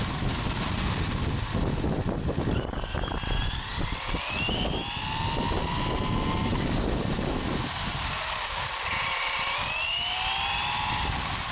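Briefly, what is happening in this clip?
Traxxas Slash RC truck driving on concrete, heard from a camera on its chassis: its brushless electric motor whines, the pitch rising and falling again and again with the throttle, over a rough rumble of tyres and drivetrain.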